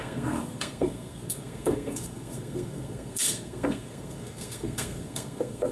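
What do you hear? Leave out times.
Irregular clicks, scrapes and taps of a small tool picking at the seal on the neck of a glass hot-sauce bottle.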